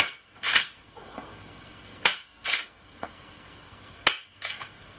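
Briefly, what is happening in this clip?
A wooden mallet striking the back of a froe, driving it into a spruce block to split off roof shakes by hand. Repeated sharp knocks at an irregular pace, often two or three in quick succession.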